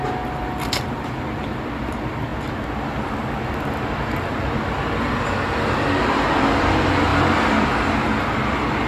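Steady low rumbling background noise that swells and eases again between about five and eight seconds in, with one sharp click about a second in.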